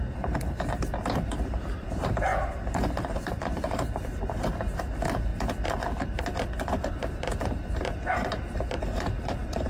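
Rapid, irregular clicking of a small ratchet and bit turning the lock-retaining screw in the door's end face, with the clicks thinning out near the end, over a low steady rumble.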